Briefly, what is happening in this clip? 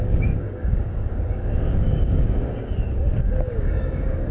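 Riders on a spinning thrill ride whooping and screaming in long rising-and-falling cries, over a steady rush of wind on the microphone from the ride's motion.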